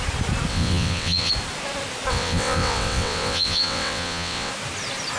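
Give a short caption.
A flying insect buzzing close by.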